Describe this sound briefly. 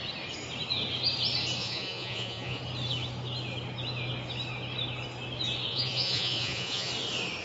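Morning chorus of several songbirds, faint.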